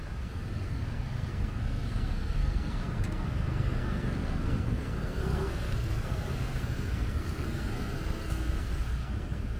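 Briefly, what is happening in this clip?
Steady street traffic.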